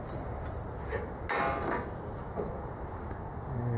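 A steel square handled against steel tubing: one sharp metallic clank that rings briefly about one and a half seconds in, with a lighter knock just before it.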